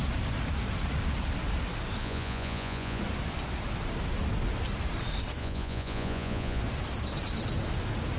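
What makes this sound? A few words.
rain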